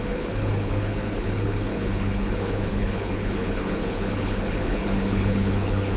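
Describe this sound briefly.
Vehicle engine running with a steady low hum, heard from inside the cab while driving.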